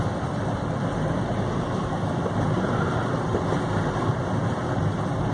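Steady rushing noise aboard a Silverton convertible motor yacht under way: water washing along the hull mixed with the drone of its engines.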